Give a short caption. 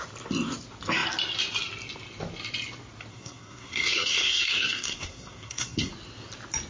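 Spaghetti being slurped up into the mouth and chewed, with two wet sucking slurps.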